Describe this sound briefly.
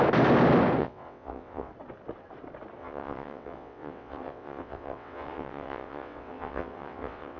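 Several long bursts of automatic machine-gun fire with short gaps between them, each cutting off sharply.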